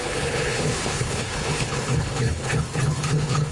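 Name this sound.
threaded rod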